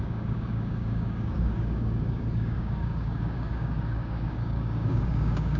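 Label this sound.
grain auger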